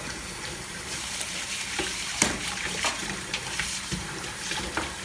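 A steady hiss with a few light clicks and knocks of things being handled on a kitchen counter; the hiss stops shortly before the end.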